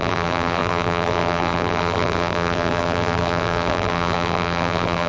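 John Deere 8285R tractor's six-cylinder diesel engine running at a steady low idle while the tractor creeps backward toward a planter, heard inside a metal machine shed.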